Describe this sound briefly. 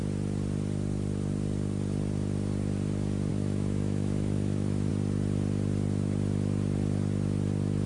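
Steady low engine drone of constant pitch, slowly growing louder.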